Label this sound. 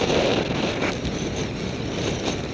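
snowboard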